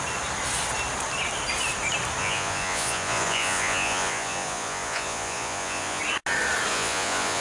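Rural outdoor ambience: a steady high insect drone with scattered bird chirps. A single sharp click comes about four and a half seconds in, and the sound cuts out for an instant a little later.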